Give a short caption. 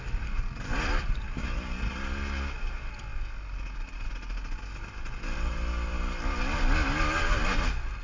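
Enduro motorcycle engine heard from on board, revs rising and falling as the rider opens and closes the throttle over a rough dirt trail. Sharp knocks and clatter come now and then as the bike hits bumps.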